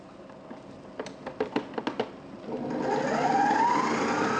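A few clicks and knocks as the tilt head of a Mito Pico stand mixer is lowered and its speed dial turned. About three seconds in, the motor starts with a rising whine and settles into a steady run as the flat beater mixes an egg into creamed butter and sugar.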